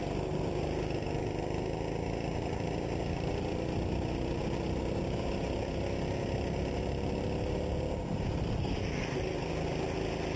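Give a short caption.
Go-kart's small engine heard from on board, running continuously, its pitch rising and falling with the throttle through the lap.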